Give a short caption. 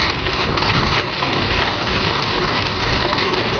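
Bicycle riding along a park path: steady rolling noise of tyres and frame.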